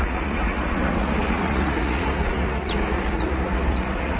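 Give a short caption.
Newly hatched chicks peeping from the nest.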